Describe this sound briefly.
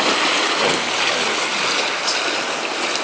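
Steady rushing noise with no clear pitch, slowly swelling and easing in level.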